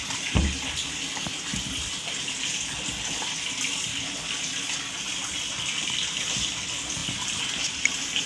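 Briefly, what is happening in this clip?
A steady hiss of water.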